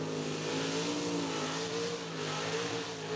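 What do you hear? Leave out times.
Lifted pickup mud truck's engine revving hard at high revs as it drives through the mud.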